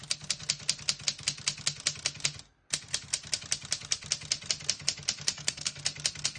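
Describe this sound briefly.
1933 Corona 4-bank manual portable typewriter being typed on.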